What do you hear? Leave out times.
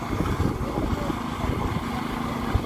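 Steady engine hum of emergency vehicles idling, with one low held tone.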